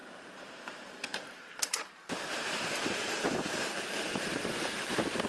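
Storm wind rushing through a tall conifer and garden trees and buffeting the microphone. A few short clicks come in the first two seconds, then a stronger, gusty blast sets in suddenly about two seconds in.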